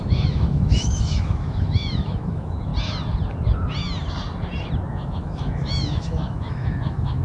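Gulls calling, short harsh arched cries about once a second, over a steady low rumble.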